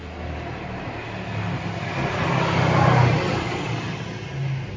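A motor vehicle's engine passing by, growing louder to a peak about three seconds in, then fading.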